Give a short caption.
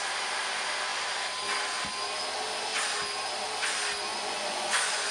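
Numatic Charles CVC370-2 1000-watt wet-and-dry vacuum cleaner running steadily, a rushing airflow with a hum.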